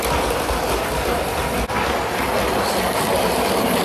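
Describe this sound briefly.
Bachmann large-scale (G scale) James the Red Engine model locomotive running on its track, a steady whir of motor and gearing with the wheels rumbling along the rails.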